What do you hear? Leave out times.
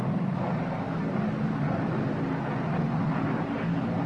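The twin Pratt & Whitney R-2800 radial engines of a Northrop P-61 Black Widow drone steadily in flight on the landing approach, with the propellers set for 2400 rpm.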